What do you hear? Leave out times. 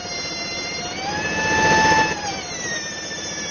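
Small air die grinder with a little grinding wheel, mounted on a lathe tool post, grinding the face of a medium carbon steel washer while the lathe turns in reverse.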